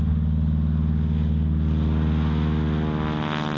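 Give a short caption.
Single-engine piston aircraft with a radial engine (de Havilland Canada DHC-2 Beaver) on its takeoff run, the engine building to full power.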